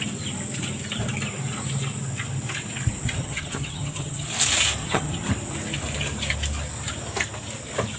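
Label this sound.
rooster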